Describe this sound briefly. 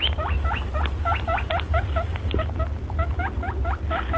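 Hare squeaking.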